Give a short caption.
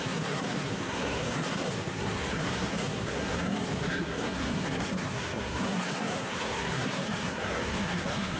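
Coal cars of a long freight train rolling past. Their steel wheels clack over the rail joints in a steady, regular beat over a continuous rumble.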